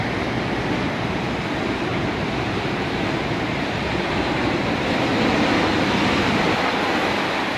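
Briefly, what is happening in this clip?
Ocean waves breaking over rocks below.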